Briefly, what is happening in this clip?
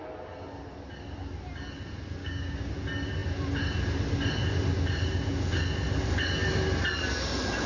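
Amtrak passenger train's horn sounding as it approaches at speed.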